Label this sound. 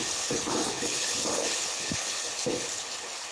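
frying onions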